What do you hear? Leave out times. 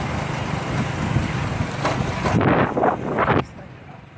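Steady road and engine rumble of a moving car heard from inside the cabin.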